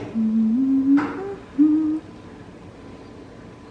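A woman humming a few low notes that step upward in pitch, stopping a little after two seconds.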